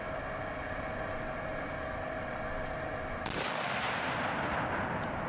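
A single shot from a scoped hunting rifle about two-thirds of the way through: a sharp crack, then a long echo fading away over about two seconds. A steady background hum runs before the shot.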